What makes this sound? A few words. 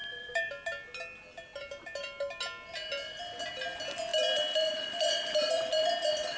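cowbell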